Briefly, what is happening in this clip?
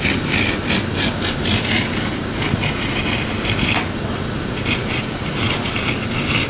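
Hobby knife blade drawn along a steel ruler, slicing a strip of laminating cloth on a wooden board: faint, quick scraping strokes.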